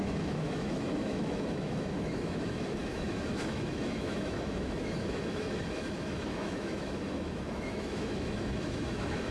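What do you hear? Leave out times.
Empty flatcars of a freight train rolling past at speed close by: a steady loud rumble and rattle of steel wheels on the rails, with a sharp click now and then.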